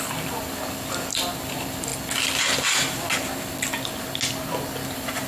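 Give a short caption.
A person eating close to the microphone: chewing and biting into food.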